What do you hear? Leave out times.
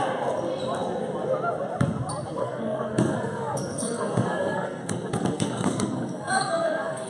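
Basketball bouncing on a gym floor during live play.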